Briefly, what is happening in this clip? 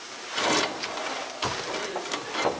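Irregular metal clanks and clinks, several with short metallic ringing: a long breaker bar and hand tools working against the steel brake assembly inside a Panzer IV tank hull.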